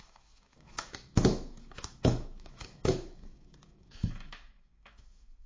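Tarot cards being handled: several sharp papery slaps and rustles, the loudest about one and a half seconds in.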